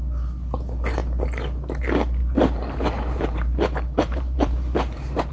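Close-up mouth sounds of someone chewing a bite of steak kebab with pepper and onion: a run of sharp wet clicks and crunches, about two or three a second, starting about half a second in. A steady low hum lies underneath.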